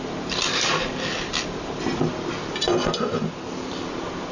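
Black finned aluminium heatsink being moved and set down on a wooden workbench: a handful of separate clinks and knocks, the two loudest close together about three seconds in.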